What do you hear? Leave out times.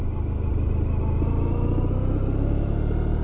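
Honda ST1100 motorcycle's V4 engine pulling under acceleration.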